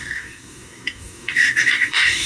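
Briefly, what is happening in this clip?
Kitchen knife sawing through slices of white sandwich bread on a wooden chopping board, cutting off the crusts: short rasping scrapes in two bouts, with a couple of sharp knocks of the blade on the board.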